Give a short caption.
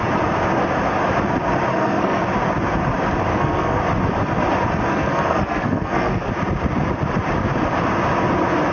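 A tornado's winds making a loud, steady rushing noise with no let-up.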